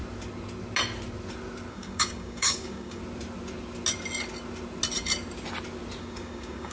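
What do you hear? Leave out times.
Metal cutlery clinking and scraping against a roasted marrow bone and a ceramic plate while the marrow is scooped out.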